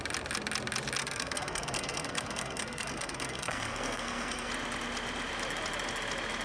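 Small motor-driven mechanism of a home-made begging-hand sculpture running, built from an old Walkman and a plastic hand. It clicks about five times a second at first, turns to faster, less even ticking, and about three and a half seconds in settles into a steady whirring hum.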